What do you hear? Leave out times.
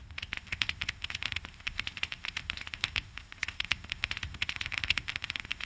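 YUNZII B75 gasket-mount mechanical keyboard, with LEOBOG Graywood V3 linear switches, a PC plate and double-shot ABS keycaps, being typed on. A few single keystrokes come first.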